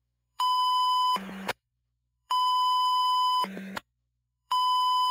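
Fire dispatch alert tones over a radio: loud steady high beeps, each about a second long with silence between, the first two each followed by a short, quieter low tone.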